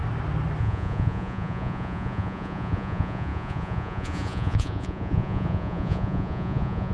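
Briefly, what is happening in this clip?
Steady low drone of running rooftop HVAC equipment, with a few short clicks and rattles from parts being handled.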